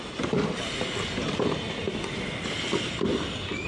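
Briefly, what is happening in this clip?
Scattered clicks, knocks and clatter of firefighting gear being handled as breathing-apparatus masks, straps and helmets go on.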